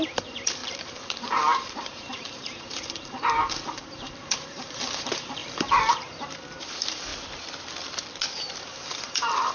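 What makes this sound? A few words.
chicken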